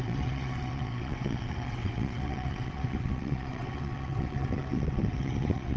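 Kubota MU4501 tractor's four-cylinder diesel engine running steadily as it works a flooded paddy field, under wind rumble on the microphone. The engine's hum fades about two-thirds of the way through while the wind gusts grow stronger.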